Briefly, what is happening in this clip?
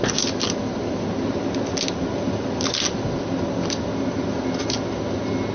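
Shiratama dango (small rice-flour dumplings) dropped one by one into a pot of hot water, each landing with a short, sharp plop: about seven, irregularly spaced, over a low steady background noise.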